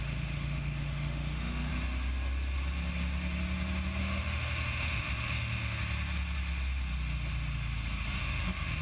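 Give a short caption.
A car's engine running steadily at speed in fourth gear, heard from on board over a broad hiss of road and wind noise. Late on, the hiss falls away and the engine note shifts as the car slows and drops into third.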